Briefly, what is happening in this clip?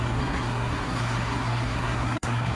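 Steady low mechanical hum over an even background rumble, unchanging throughout.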